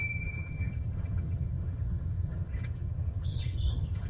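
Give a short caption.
Insects trilling steadily on one high note.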